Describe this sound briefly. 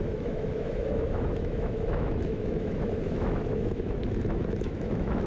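Wind buffeting the microphone of a camera on a moving bicycle, over a steady road rumble, with frequent short clicks and rattles.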